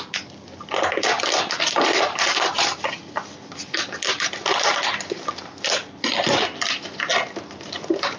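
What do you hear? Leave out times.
Plastic bread bag crinkling and rustling in many short, irregular bursts as slices of bread are pulled out and laid on a plate.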